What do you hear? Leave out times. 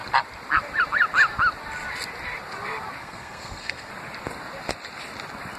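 Greylag geese honking close by, in short repeated calls.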